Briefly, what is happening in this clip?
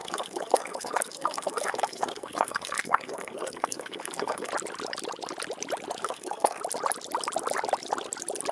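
Steady bubbling, splashing water: a dense, unbroken run of small drops and pops.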